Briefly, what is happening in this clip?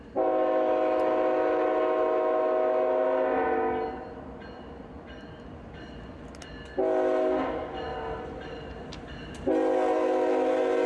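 Diesel freight locomotive's air horn sounding three blasts, a short one between two long ones, as a grade-crossing warning.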